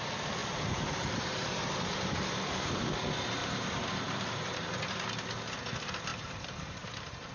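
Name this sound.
tractor engine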